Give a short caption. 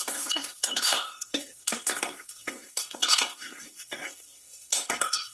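A perforated steel spatula scraping and clinking against a stainless steel pan as garlic cloves are stirred in hot oil, the pan ringing with each stroke over a light sizzle.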